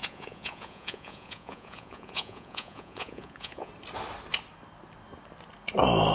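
Close-miked mouth sounds of someone chewing pork: a steady run of sharp, wet clicks and smacks. About five and a half seconds in comes a short, loud pitched sound that falls in pitch.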